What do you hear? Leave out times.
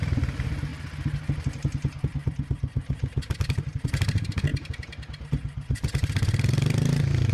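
1955 BMW R25/3's 247 cc single-cylinder OHV four-stroke engine running, its exhaust pulsing steadily.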